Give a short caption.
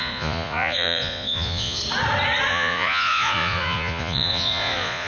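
A basketball bouncing on a hardwood gym floor, with voices calling out over it, echoing in a large gym.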